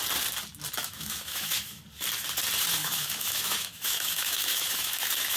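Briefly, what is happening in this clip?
Plastic packaging crinkling and rustling as it is handled: a diamond painting canvas's plastic film and small zip-lock bags of drills.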